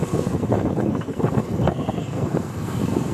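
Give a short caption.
Wind buffeting the microphone on a moving motorbike or scooter, over road and traffic noise.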